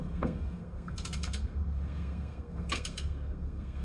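Socket ratchet clicking in two short strokes as it turns the crankshaft of a Detroit Diesel 6-71 by hand, rolling a newly fitted piston down in its liner. A steady low hum runs underneath.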